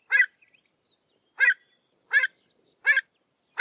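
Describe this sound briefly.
Pied avocet calling.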